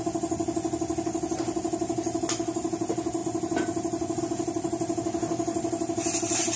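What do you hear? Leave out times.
Workshop air compressor running steadily, a pitched mechanical hum with a fast, even pulsing beat.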